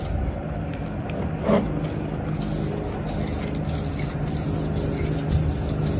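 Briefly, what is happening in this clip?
Aerosol spray-paint can hissing in repeated short bursts as a trim piece is painted black, over a steady low engine hum.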